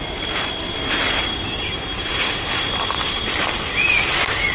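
Footsteps and rustling in grass and leaf litter over a steady, faint, high insect whine, with two short bird chirps near the end and a sharp click between them.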